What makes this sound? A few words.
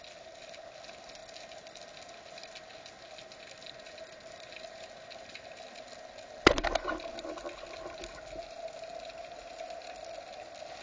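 speargun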